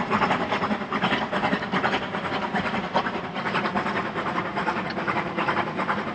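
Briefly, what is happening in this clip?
D&RGW K-36 2-8-2 narrow-gauge steam locomotive working steadily under way with its train, its exhaust and running gear making a continuous, busy din.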